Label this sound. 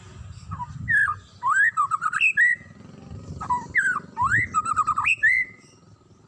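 songbird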